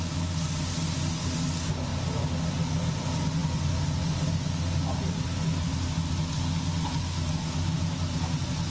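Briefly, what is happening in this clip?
Ground-beef burger patties sizzling on a flat-top griddle over a steady low hum.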